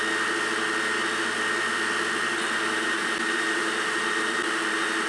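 Steady hum and hiss of a running fan or appliance, unchanging, with a thin high tone held through it; no distinct knife or cutting sounds stand out.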